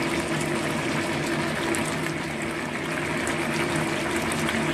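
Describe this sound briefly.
Sauce simmering around chicken wings in a wok, bubbling steadily with many small pops, over a steady low hum.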